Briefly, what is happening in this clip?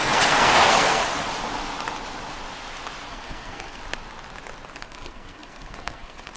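A car passes on the wet road.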